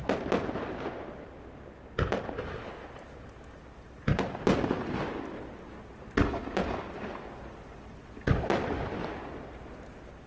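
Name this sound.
fireworks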